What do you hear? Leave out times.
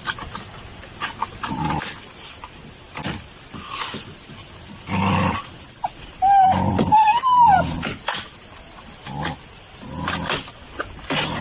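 Dogs fighting a jungle cat.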